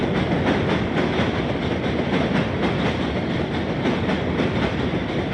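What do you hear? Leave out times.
An NYC subway 1 train of R62A cars passes on an elevated steel structure: a loud, sustained rumble with the clatter of its wheels over the rails.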